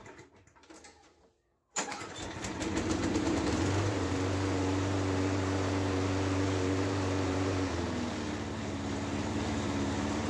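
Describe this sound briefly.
Toro GTS XL push mower's engine being pull-started just after an oil change: two rough pulls on the starter rope.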